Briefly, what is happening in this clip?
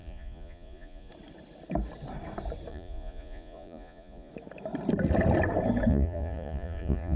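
Scuba diver breathing through a regulator underwater: a short airy hiss on each inhale and a low, gurgling rumble of exhaled bubbles, about three slow breaths.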